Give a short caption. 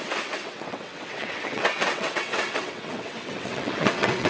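Freight train tank cars rolling past at close range, their wheels clacking over rail joints in clusters of sharp strikes over a steady rolling rumble.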